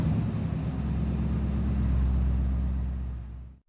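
Car engine catching and then running at a steady idle, fading out near the end and cutting off suddenly.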